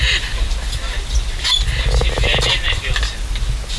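Indistinct voices in a small room over a steady low rumble, with no clear single sound standing out.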